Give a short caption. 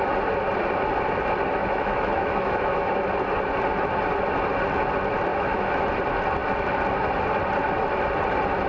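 Steady rush of wind and road noise on a bike-mounted GoPro camera in its housing as the bicycle rolls along at speed.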